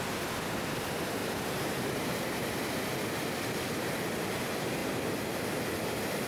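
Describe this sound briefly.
Whitewater of Lava Falls rapid on the Colorado River, rushing steadily: a dense, even wash of churning water with no letup.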